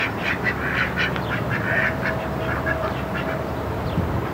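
Domestic ducks quacking in a run of short, quick calls that thin out about halfway through.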